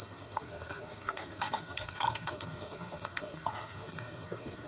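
Steady high-pitched insect trill with an even, rapid pulse, with a few soft clicks about one and a half and four and a half seconds in.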